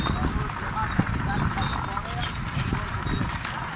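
Donkey-drawn cart moving on a gravel track: the donkey's hooves clopping and the cart's wheels rumbling and crunching over the stones, with faint voices in the background.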